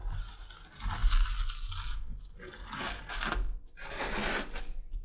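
Adjustable stitching groover cutting a stitch groove along the edge of 6 to 7 ounce leather: a dry scraping, crunching cut in several short strokes.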